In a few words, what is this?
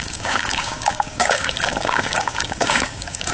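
food mixing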